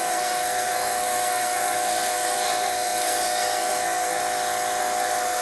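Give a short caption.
Pressure washer running steadily, its motor and pump whining under a hiss of spray as it blasts water against a plastic container.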